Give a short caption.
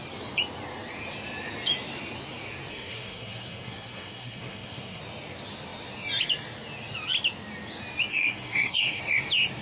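Wild birds calling.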